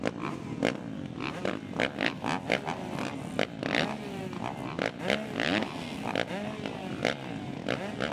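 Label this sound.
dirt bike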